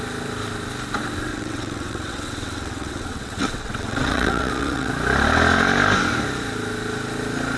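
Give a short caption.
ATV engine running under way.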